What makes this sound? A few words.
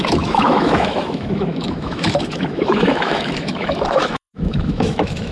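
kayak paddle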